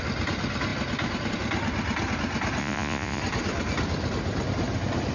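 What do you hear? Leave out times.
Street traffic.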